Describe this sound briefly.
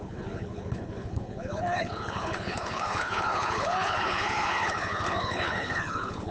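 Volleyball rally.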